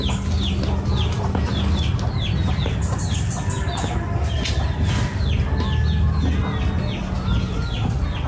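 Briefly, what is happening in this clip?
Chickens.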